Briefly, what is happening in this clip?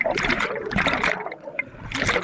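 Scuba diver breathing through a regulator underwater: two long rushes of exhaled bubbles.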